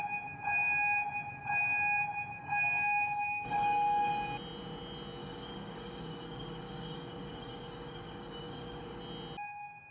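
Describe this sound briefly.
Steering gear phase-failure alarm going off, set off by pulling the phase-failure relay's fuse.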